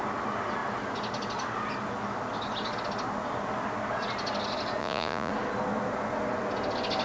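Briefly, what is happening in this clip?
Small birds chirping outdoors.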